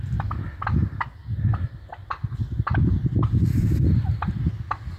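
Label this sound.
chicken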